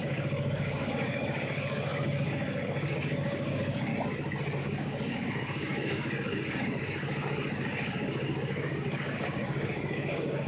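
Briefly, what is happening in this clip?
Small fishing boat's engine running steadily, driving the boat along at a constant speed.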